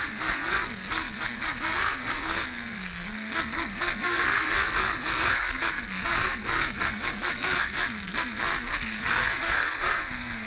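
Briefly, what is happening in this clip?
Team Associated RC8B 1/8-scale nitro buggy's two-stroke glow engine, heard from right beside its cylinder head, revving up and dropping back over and over as the buggy accelerates and brakes around a dirt track. Frequent knocks and rattles come through over the engine.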